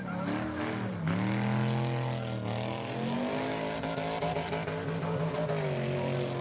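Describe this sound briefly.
Race car engine revving hard during a mud race, its pitch dropping sharply and climbing back up again and again.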